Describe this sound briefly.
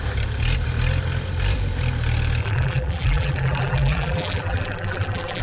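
Diesel engine of a Kubota tractor running and working close by, its note strengthening and easing, over the engine of a six-wheel dump truck tipping its load of soil. Loose dirt slides off the raised bed.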